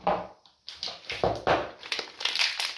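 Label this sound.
plastic wrapper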